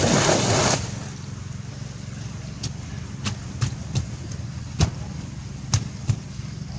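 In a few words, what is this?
water pipe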